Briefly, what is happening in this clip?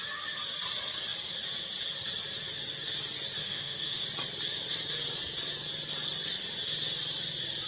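Steady high-pitched insect drone that holds at an even level throughout.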